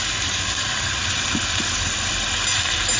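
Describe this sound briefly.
Chopped meat sizzling in oil in a miniature iron wok over a small fire, steadily, with small clicks and scrapes from a little metal spoon stirring it against the pan.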